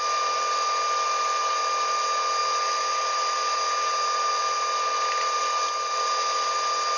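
Small metal lathe running while facing the end of a small metal pin: a steady high-pitched whine over a hiss of cutting.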